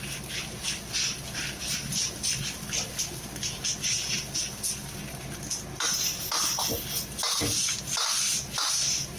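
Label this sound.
wok stirring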